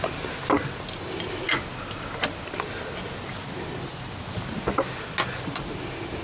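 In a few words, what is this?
metal parts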